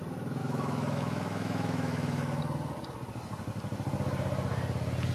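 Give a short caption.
A vehicle engine running.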